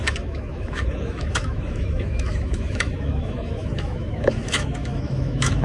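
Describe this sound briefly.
Clear plastic clothes hangers clicking against each other and against a metal rail as garments are pushed along it, a scatter of irregular sharp clicks over a low background rumble.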